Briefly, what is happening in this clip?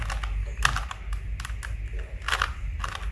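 A plastic 3x3 Rubik's cube being turned by hand, its layers giving faint, irregular clicks and clacks as they rotate.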